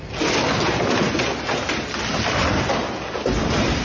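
A large tree falling and crashing to the ground: a sudden loud rush of snapping wood and breaking branches starting about half a second in, with a heavy thud near the end.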